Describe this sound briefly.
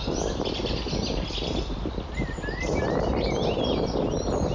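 Several songbirds singing and chirping, a busy chorus of short calls and trills, with a low rushing noise that swells and fades several times underneath.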